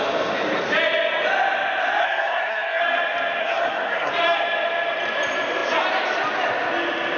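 A futsal ball being kicked and bouncing on a sports-hall floor, under the shouts and calls of players and spectators ringing through the large hall.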